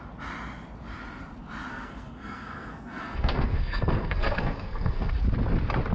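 Rapid heavy breathing, a breath about every half second, from a winded rider on the ground. About three and a half seconds in it changes suddenly to the louder clatter of a full-suspension mountain bike (Vitus Sommet 29) ridden fast down a rooty dirt trail: tyres on dirt and roots, with a rattle of knocks and clicks from the chain and frame and a low rumble.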